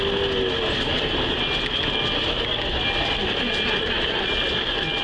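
Model freight train running on its track, picked up close by a camera riding in the train: a steady rolling rumble of wheels on rail with scattered clicks over the rail joints. A held two-note tone stops about half a second in.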